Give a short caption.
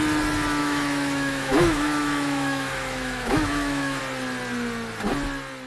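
Kawasaki Ninja 1000SX inline-four engine with an Akrapovič aftermarket exhaust, revving hard, its pitch sweeping up and down.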